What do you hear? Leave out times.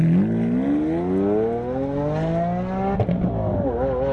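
Lamborghini Aventador SV's V12 launching from a standing start: a brief flare of revs.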